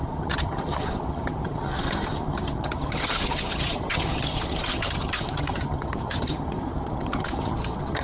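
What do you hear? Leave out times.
Sheet of aluminum foil crinkling and crackling as it is handled and smoothed on a table while a marker and wooden ruler are drawn across it, with many scattered sharp clicks.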